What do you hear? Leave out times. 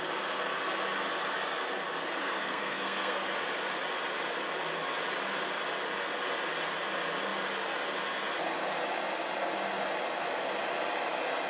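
Steady rushing hiss, like a blower or torch flame, with a low hum underneath.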